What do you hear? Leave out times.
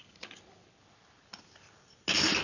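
Cardboard pogs clicking and rustling as they are picked up and handled.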